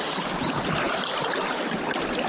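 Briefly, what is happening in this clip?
Steady rush of river water flowing around the angler, with small ticks and rustles scattered through it.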